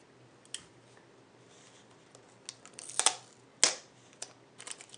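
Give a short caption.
A serrated folding knife cutting and scraping around the taped rim of a thin plastic deli cup, in sharp clicks, taps and scrapes of blade on plastic.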